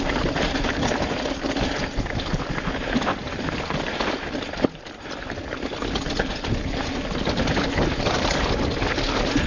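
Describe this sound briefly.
Mountain bike tyres rolling over loose rock and gravel, with wind on the microphone.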